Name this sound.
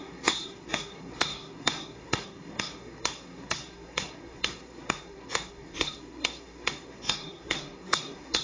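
hammer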